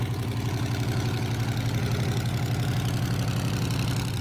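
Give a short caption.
The Munster Koach hot rod's engine idling as the car rolls slowly, a steady low exhaust rumble throughout.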